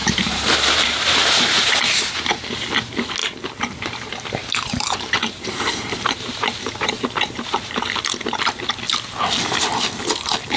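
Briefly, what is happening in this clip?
A person chewing and biting food close to the microphone, with irregular crunches and sharp wet mouth clicks.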